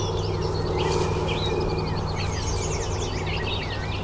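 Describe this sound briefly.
Several songbirds chirping and trilling in quick, overlapping calls, over a steady low hum.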